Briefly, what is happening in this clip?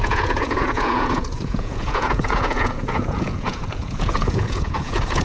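Cross-country mountain bike descending a rough dirt-and-rock trail at speed: wind buffeting the action camera's microphone, with tyres rolling over dirt and rock and a steady run of knocks and rattles from the bike.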